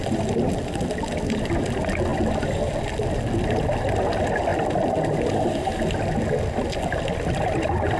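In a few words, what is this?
underwater bubbles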